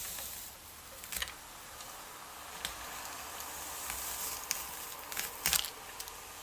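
A hairbrush drawn slowly through long straight hair: soft bristle swishing that swells and fades with each stroke. A few light clicks and taps break in, the loudest about three quarters of the way through.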